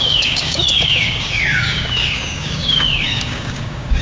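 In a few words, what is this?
animal calls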